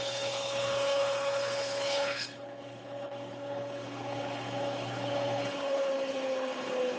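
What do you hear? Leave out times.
Table saw with a stacked dado set running at speed, cutting a rabbet along the edge of a wooden board in two passes.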